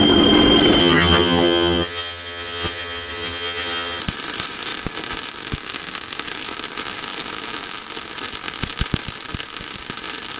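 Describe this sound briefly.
CO2-shielded MIG (semi-automatic) welder building up weld on a worn steel shaft that turns slowly in a lathe.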